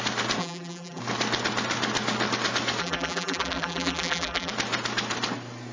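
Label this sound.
friction feeder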